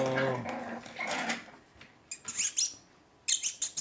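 Westie puppy squeaking: two short bouts of thin, high-pitched squeaks with quick falling notes, about two and a half seconds in and again near the end.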